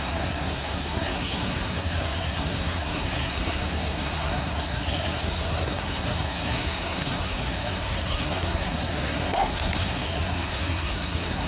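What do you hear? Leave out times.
Steady, high-pitched chorus of crickets trilling in the woods.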